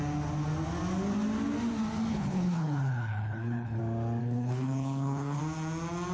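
A competition car's engine on a cone slalom course, revving up, easing off to a low point about three seconds in, then revving up again as the car accelerates through the cones.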